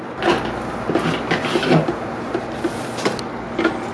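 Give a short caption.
Wooden skewers and chopsticks knocking and clicking against a stainless steel hot-pot pan of fish cakes in broth.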